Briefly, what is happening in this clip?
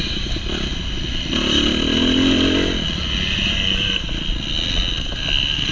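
2019 Kawasaki KX250's four-stroke single-cylinder engine, heard from on board, revving up hard and backing off again and again as it is ridden around a motocross track, its pitch climbing with each throttle opening.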